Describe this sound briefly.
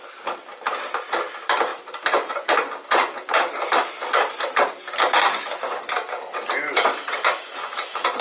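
Hand screwdriver turning a screw that fastens a lamp socket to a high bay light fixture's housing.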